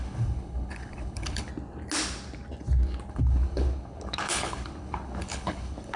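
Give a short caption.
Crackling and crunching of eating and drinking: a crisp fried peach mango pie being bitten and chewed, and a thin plastic water bottle being drunk from.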